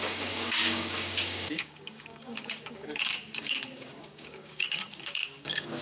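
A steady hum and hiss for about two and a half seconds, then a run of light metallic clicks and clinks as a threaded galvanized plug, hemp wound on its threads, is turned into a malleable-iron pipe tee.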